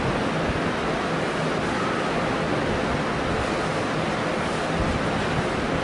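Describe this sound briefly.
Steady, even hiss of background noise, with no speech and no distinct events.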